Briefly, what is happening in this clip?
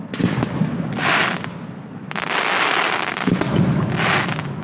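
Aerial fireworks display.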